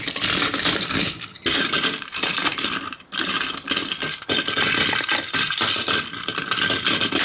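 Plastic battery-powered toy trains rattling and clattering as they are picked up and set down by hand, over a faint steady mechanical whine.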